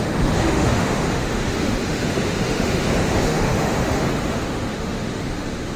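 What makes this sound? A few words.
ocean waves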